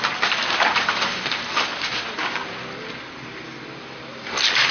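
Wooden walls and framing of an old house cracking and splintering as a Caterpillar excavator's arm crushes into them, with the excavator's engine running underneath. The cracking eases off midway and returns in a burst near the end.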